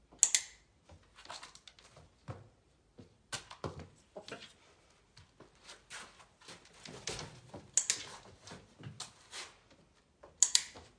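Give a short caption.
A hen pecking feed from a small plastic cup: irregular light taps and ticks.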